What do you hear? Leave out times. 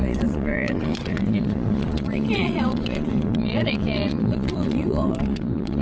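Car cabin noise: a steady hum of engine and road under way, with a person's voice talking on and off over it.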